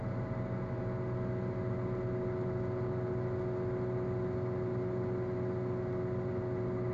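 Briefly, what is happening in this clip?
A car's badly worn wheel bearing in its final stage, just before replacement, heard from inside the cabin while driving: loud road noise carrying a steady drone of several tones.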